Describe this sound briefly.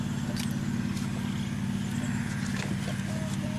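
A small engine running steadily with an even low drone.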